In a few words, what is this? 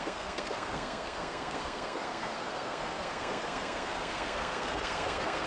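river rapids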